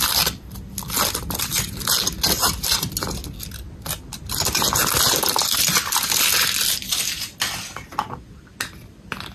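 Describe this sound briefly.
Thin foil wrappers being torn and crinkled off Kinder Surprise chocolate eggs, in stretches of rustling broken by several sharp clicks and snaps.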